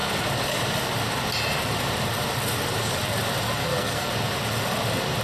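Bus engine idling with a steady low hum, and a faint short click about one and a half seconds in and another near the end.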